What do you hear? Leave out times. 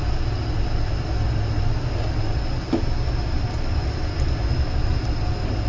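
Chicken wings simmering in soy sauce in a covered frying pan on a gas stove: a steady low rumble with the sauce bubbling.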